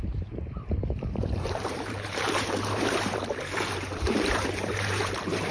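Wind buffeting the microphone over small wind-driven waves lapping at a lake shore, a rough, even rush that grows stronger about a second in.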